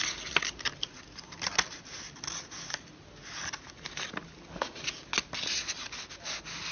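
Folded paper rustling and crackling faintly as it is handled and pressed, an irregular string of short soft crackles and scrapes.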